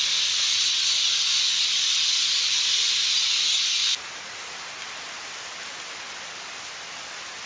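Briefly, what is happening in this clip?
Heavy rain in a run of short recordings.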